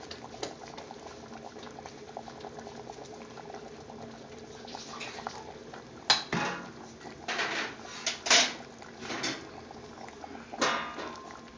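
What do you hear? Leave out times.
A big stockpot of curry base gravy bubbling at a steady boil.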